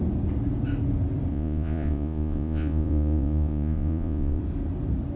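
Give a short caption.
Inside a moving city bus.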